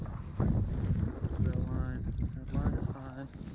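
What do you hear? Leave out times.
Wind buffeting the microphone with a steady low rumble.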